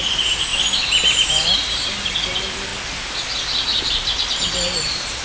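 Wild birds chirping in repeated short trills over a faint, steady outdoor hiss.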